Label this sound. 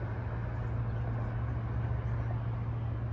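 diesel locomotive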